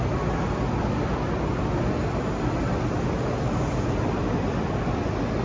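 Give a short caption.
Steady din of a busy exhibition hall: a dense low rumble of crowd and machinery with no single sound standing out.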